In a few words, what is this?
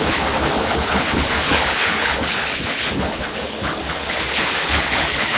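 pet dryer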